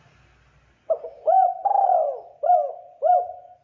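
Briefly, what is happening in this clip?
Spotted dove (tekukur) cooing.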